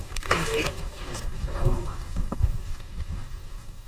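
A hooked spotted bass splashing at the water's surface as it is scooped into a landing net beside the boat, with excited wordless voices and a low thump about two seconds in. Wind rumbles on the microphone.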